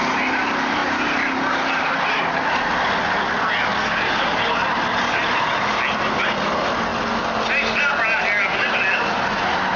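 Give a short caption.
A pack of Ford Crown Victoria V8 race cars running together at speed on a dirt oval. It is a loud, continuous, mixed engine noise, with individual engine notes rising and falling as the cars pass.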